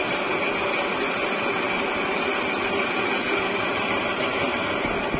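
Steady hum and hiss of running room machinery, with a short burst of sharp clicks near the end as the cardboard headphone box is handled.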